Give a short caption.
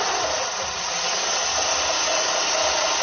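A 2002 PT Cruiser's four-cylinder engine idles unevenly over a steady rushing noise. The revs climb and drop several times on their own.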